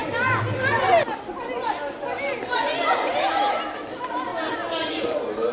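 Women footballers' voices shouting and calling to one another during open play, several at once in overlapping chatter.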